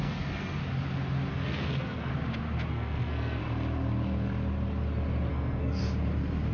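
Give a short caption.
Track-day cars' engines running hard around Spa's pit straight and Eau Rouge, several engines audible at once.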